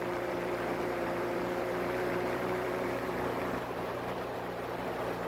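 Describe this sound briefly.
Small propeller aircraft's engine running steadily in flight, heard from on board over wind rush.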